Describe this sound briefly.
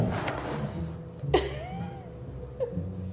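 A dog scrabbling and nosing under a rug on a wooden floor: rough rubbing and scuffling in several bursts.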